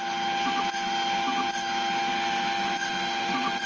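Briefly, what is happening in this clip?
LPKF 93s PCB milling machine drilling 0.9 mm holes in a circuit board: its spindle at about 52,000 rpm gives a steady high whine over the hum of the dust suction.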